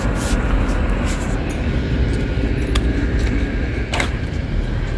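Outdoor urban background: a steady low rumble of distant traffic, with a couple of short faint clicks.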